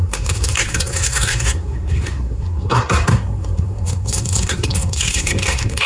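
Eggs being cracked one after another into a ceramic mixing bowl: a cluster of sharp cracking knocks about two and a half seconds in and more near the end, with lighter clicks of shell and bowl handling between.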